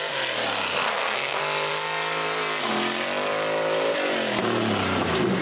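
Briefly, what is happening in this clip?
Mega truck's engine revving hard at full throttle. Its pitch climbs and falls several times.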